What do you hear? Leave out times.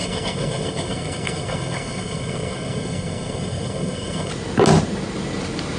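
Cardstock die cuts being handled and pressed onto a scrapbook page: faint paper rubbing and a few light taps.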